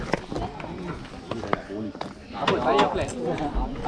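Several people talking and calling out around the microphone, loudest near the end, with scattered sharp clicks and knocks.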